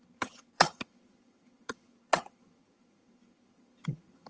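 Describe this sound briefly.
Computer keyboard being typed on in sparse, irregular keystrokes, a few clicks at a time with pauses between them.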